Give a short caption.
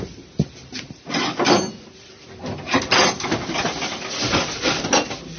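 Scattered knocks, thumps and rustles of people moving about a cluttered shed, including footsteps on wooden floorboards.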